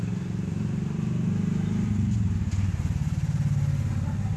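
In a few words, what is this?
engine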